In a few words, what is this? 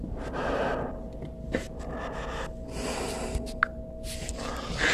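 breathing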